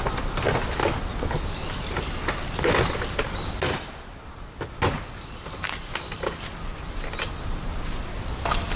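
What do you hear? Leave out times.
Irregular knocks and clunks of gear being packed into a minivan and its rooftop cargo box.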